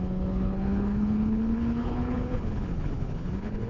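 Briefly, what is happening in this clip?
Sportbike engine under way.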